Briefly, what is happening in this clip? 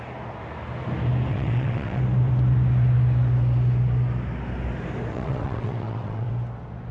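Motor vehicle traffic going by.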